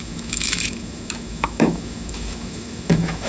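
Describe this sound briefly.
Small plastic slime cases being handled on a table: a scatter of sharp clicks and knocks as they are gripped, tapped and set down, with two short scraping rustles of plastic sliding.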